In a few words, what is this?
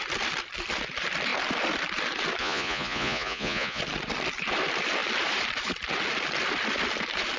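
static noise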